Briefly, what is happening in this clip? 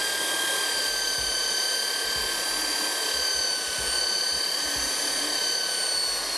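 Electric belt sander running steadily on rough pallet-wood boards, taking off the coarse grain, with a steady whine over the rasp of the belt.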